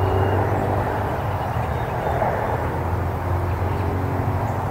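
Steady low hum of distant engines, even throughout, with no hoofbeats or voices.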